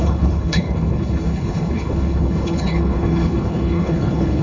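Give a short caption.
An engine idling steadily, with a few sharp metallic clicks as a truck's oil dipstick is drawn out of its tube.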